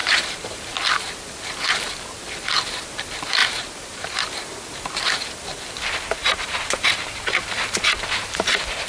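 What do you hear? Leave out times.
Sharp scraping strokes of hand tools on green wood.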